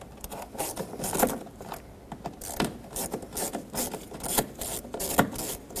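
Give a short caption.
Ratcheting Phillips screwdriver backing out the door-sill panel screws.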